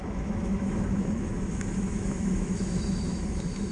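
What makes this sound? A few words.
wind noise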